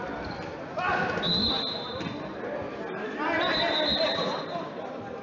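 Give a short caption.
Indoor futsal match in a sports hall: the ball is kicked and bounces on the hall floor, while players and spectators shout and call. The sound echoes in the hall.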